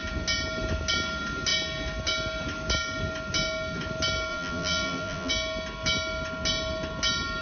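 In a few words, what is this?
steam whistle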